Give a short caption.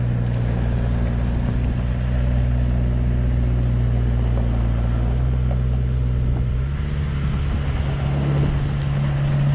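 Volvo ECR88 midi excavator's diesel engine running steadily as the machine tracks and works its boom, with scattered clicks and clanks on top.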